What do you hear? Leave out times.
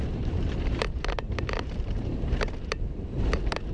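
Wind buffeting a helmet camera's microphone on a fast downhill mountain-bike descent over a dirt trail, a steady low rumble broken by irregular sharp clicks and rattles as the bike runs over ruts and loose stones.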